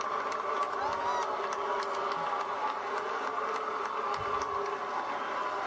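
Steady crowd noise from a large audience, with scattered sharp clicks through it and faint voices, heard through a TV speaker.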